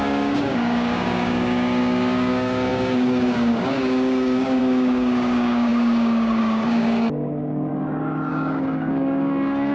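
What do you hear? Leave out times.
Honda S2000 race car's inline-four engine heard from inside the cockpit at full throttle on track. Its pitch climbs through the gears, drops back at each shift, and falls away while braking for corners.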